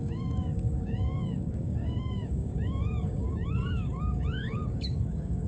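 Baby monkey crying: a run of thin, arched, meow-like calls that each rise and fall, at first about one a second and then quicker and closer together, ending in a short falling squeak about five seconds in.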